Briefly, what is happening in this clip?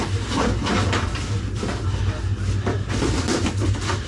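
Knocks and rustles of a cardboard box being handled and opened, as short scattered clunks over a steady low hum.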